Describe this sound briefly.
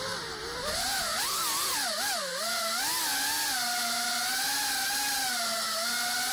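GEPRC Cinelog 35 FPV drone's electric motors and propellers whining.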